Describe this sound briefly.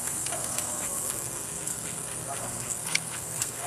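Pit bull-type dogs panting as they walk on leash, over a steady high hiss.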